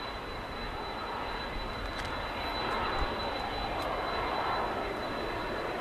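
Japan Airlines Boeing 767-300ER's twin turbofan engines at taxi thrust, a steady rushing jet noise that swells a little about halfway through.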